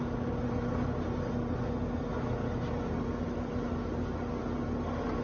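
Benchtop drill press running steadily with an even motor hum, its Forstner bit spinning freely before it is brought down into the plywood.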